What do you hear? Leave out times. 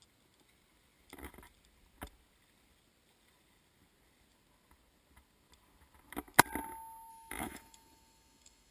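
A few irregular sharp knocks and thuds on a fishing boat.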